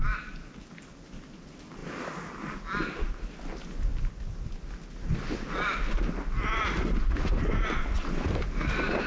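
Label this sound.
footsteps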